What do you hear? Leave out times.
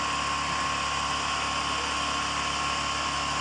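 An engine running steadily, with a thin, constant whine over it.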